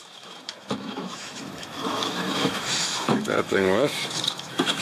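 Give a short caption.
Rummaging through dumpster debris: plastic sheeting and bags rustling and crinkling, with scattered knocks and clicks of scrap parts being handled, coming and going in irregular stretches.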